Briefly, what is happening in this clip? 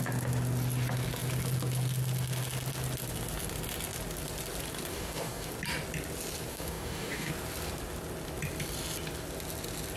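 Waffle batter sizzling quietly in a Dash mini waffle maker, with scattered light clicks and taps.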